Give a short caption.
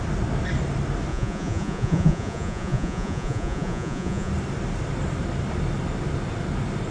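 Running noise heard inside the passenger car of a Korail 3000-series electric train on Seoul Subway Line 3 at speed: a steady rumble of wheels and running gear with a hum underneath.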